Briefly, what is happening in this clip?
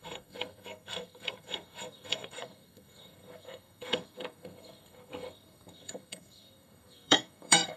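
Hand-cranked metal meat grinder crushing hard lollipop candy: a gritty crunching and grinding with many sharp cracks as the crank turns.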